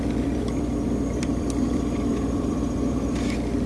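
Steady low background hum with a few faint clicks.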